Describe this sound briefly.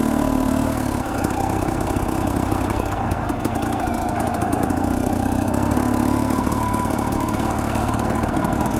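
Dirt bike engine running while the bike is ridden at low speed. The revs stay fairly steady, with small rises and falls as the throttle is worked.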